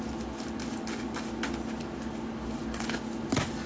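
Hands shuffling a deck of tarot cards, with soft, irregular flicks of the cards, then a single sharp snap of a card about three and a half seconds in.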